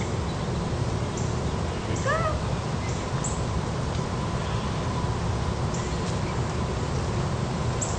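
Outdoor background with a steady low rumble and scattered short, faint high chirps. About two seconds in comes one short rising-then-falling call.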